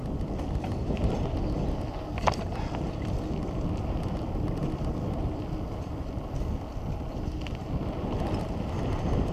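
Wind rushing over the microphone of a mountain bike descending dirt singletrack, with the rumble of knobby tyres on the trail and the bike's light rattles and clicks.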